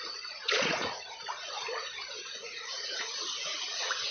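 Shallow water splashing and trickling as a small animal swims and dives in it, with one louder splash about a second in.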